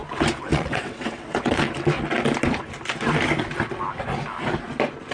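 Irregular clicks, taps and rustles of objects being handled close to the microphone, with faint voices underneath.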